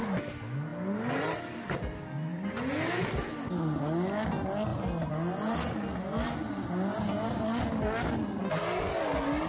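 Tuned cars drifting: the engine revs rise and fall over and over as the throttle is worked, with tyre squeal.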